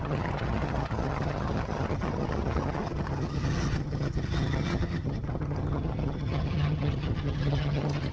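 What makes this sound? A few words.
aircraft engine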